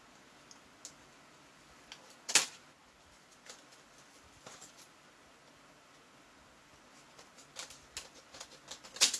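Sharp clicks and snaps of a diecast model car's collector box being worked open by hand: one loud snap about two seconds in, then a run of clicks near the end.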